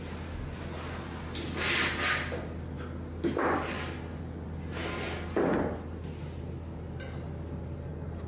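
A wooden silkscreen frame is handled on a cloth-covered floor: two brief rubbing swishes about one and a half seconds in, then two wooden knocks a couple of seconds apart, the second the loudest.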